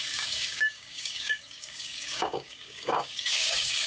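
Sliced chicken sausage sizzling in hot oil in a non-stick pot as it is tipped in and stirred with a wooden spatula, with four sharp knocks against the pot over the first three seconds. The sizzle grows louder about three and a half seconds in.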